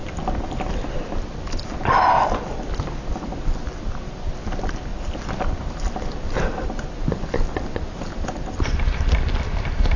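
A spoon clinking and scraping in a ceramic bowl as rice is mixed with chopped chili peppers and sauce, along with close-miked chewing and mouth sounds. There is one louder hissy sound about one and a half seconds in.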